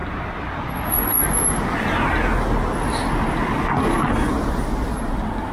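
Downtown street traffic: cars driving past close by, the noise swelling about one and a half seconds in as a car approaches, with two quick thumps about four seconds in.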